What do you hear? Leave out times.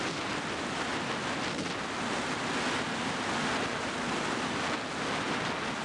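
Steady rush of wind over the onboard camera's microphone of an FPV model aircraft in flight, a loud, even roar with no clear motor tone standing out.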